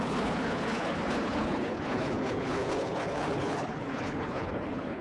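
Steady engine noise of a military formation flying overhead: a KC-130J Hercules tanker's turboprops together with F/A-18C Hornet and F-35B jet fighters, easing slightly about three and a half seconds in.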